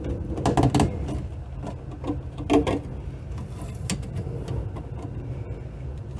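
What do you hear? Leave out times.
Irregular light clicks, taps and knocks of a PVC pipe being handled and fitted up under an SUV's cargo-area roof, louder in small clusters, over a steady low hum.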